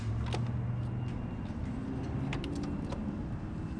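Steady low mechanical hum, with a handful of sharp plastic clicks and taps as test-lead clips are handled at a wiring connector in the engine bay.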